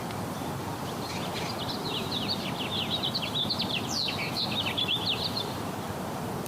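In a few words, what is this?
bird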